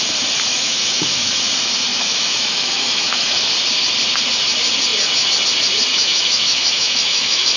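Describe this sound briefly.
A chorus of summer cicadas makes a steady high hiss.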